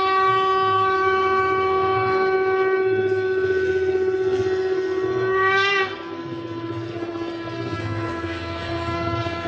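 Conch shell (shankha) blown in one long, steady, loud blast that drops suddenly to a softer held note at the same pitch about five and a half seconds in.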